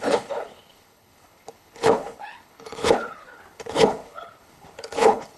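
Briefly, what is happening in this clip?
Chef's knife chopping fresh coriander on a wooden chopping board.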